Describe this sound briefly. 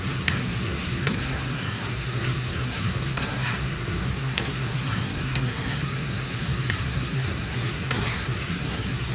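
Fried rice and vegetables sizzling in a frying pan while being stirred and tossed, with frequent short clicks and scrapes of the utensils against the pan, over a steady low hum.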